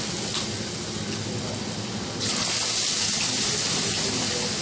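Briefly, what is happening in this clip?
Batter-coated potato slices being lowered one at a time into hot oil in a steel kadai.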